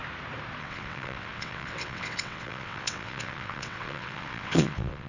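Scattered light metallic clicks of a hand ratchet wrench tightening a bolt on a motorcycle's footpeg mount, over a steady low background hum, with one louder knock about four and a half seconds in.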